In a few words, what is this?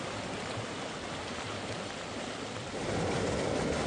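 water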